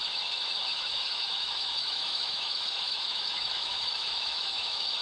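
Lathe boring bronze with a high-speed steel tool on a quarter-inch-deep roughing pass: a loud, steady, high-pitched cutting whine from the tool in the bronze, over the lathe's running drive.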